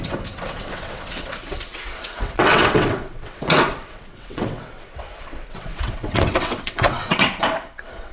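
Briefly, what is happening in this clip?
A run of knocks and thumps.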